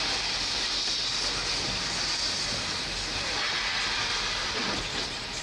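Steady traffic and road noise of a wet city street heard from inside a car through a dashcam microphone, with a constant hiss; a brief sharper noise comes about four and a half seconds in.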